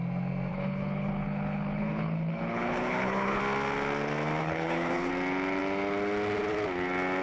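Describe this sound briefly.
Triumph Speed Triple's three-cylinder engine heard from on board at track speed, with wind rushing over the microphone.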